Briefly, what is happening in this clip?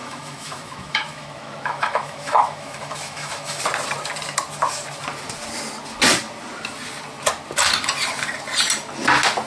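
Metal hand tools clinking and rattling as they are rummaged through in a soft tool bag, with scattered clicks and knocks.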